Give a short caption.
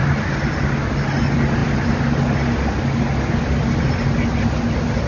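Steady low mechanical hum and rumble, like a running engine.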